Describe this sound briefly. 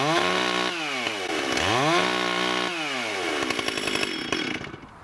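Two-stroke Stihl chainsaw being started.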